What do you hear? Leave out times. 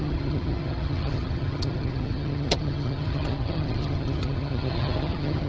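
Steady road and engine noise of a moving car, heard from inside the cabin: a constant deep rumble.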